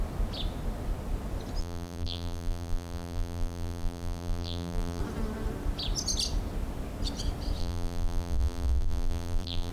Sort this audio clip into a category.
Sound effects > Animals